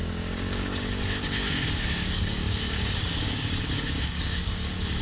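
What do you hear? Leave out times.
Off-road trail motorcycle engine running as it is ridden, the revs rising and falling repeatedly.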